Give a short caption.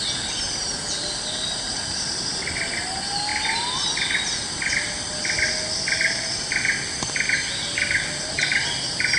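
Tropical rainforest chorus.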